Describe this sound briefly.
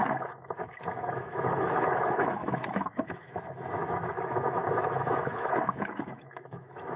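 Water rushing and splashing against a stand-up paddle board's nose as it is paddled along, with wind on the microphone.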